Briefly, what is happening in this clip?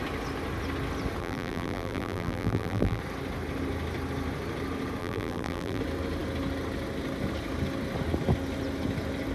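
A DAF XF 460 tractor unit's PACCAR MX-13 diesel engine idling steadily, with a few light knocks over the top.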